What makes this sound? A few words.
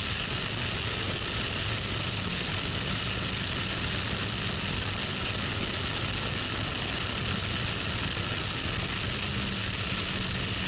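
car engine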